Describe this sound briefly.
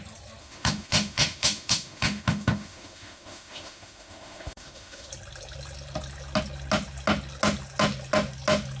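A hammer striking split-bamboo slats, nailing them onto a bamboo frame.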